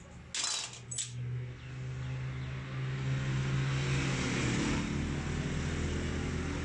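Two sharp metallic clinks of small steel pump parts being handled, about half a second in. Then a steady low engine hum of a running vehicle comes up and holds.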